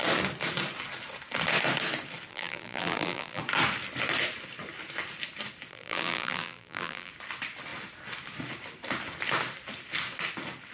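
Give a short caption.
Bubble wrap around a parcel being cut with a small blade and pulled open: irregular crinkling and crackling of plastic, in bursts of handling with a few sharper, louder crackles.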